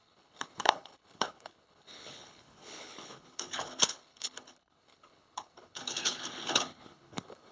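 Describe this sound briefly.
Close handling noise of a plastic DVD case and the camera: a run of sharp clicks and knocks.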